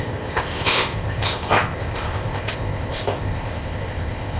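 Two short rustling scrapes, about a second in and again a little later, then a light click, as objects are handled on a desk; a steady low hum runs underneath.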